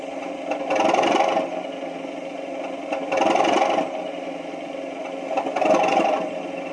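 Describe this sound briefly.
Sound decoder in a Heljan O gauge Class 37 model, playing the recorded English Electric diesel engine through the model's loudspeaker.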